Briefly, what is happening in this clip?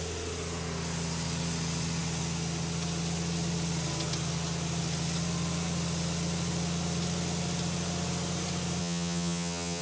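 Case IH Puma 155 tractor's six-cylinder diesel engine running steadily under load while pulling a plough through the soil.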